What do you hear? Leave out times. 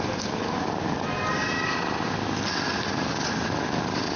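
Tabby cat purring close against the microphone: a faint, steady low rumble, with a few light scratchy clicks.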